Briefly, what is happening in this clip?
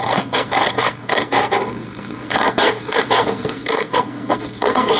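Scissors snipping slits into cardstock along its fold lines.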